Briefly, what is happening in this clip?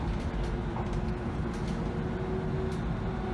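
Interior running noise of a Bombardier Flexity Freedom light rail vehicle in motion: a steady low rumble with a faint whine and a few light clicks.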